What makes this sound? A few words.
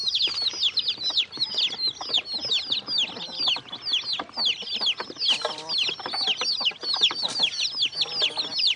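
chicks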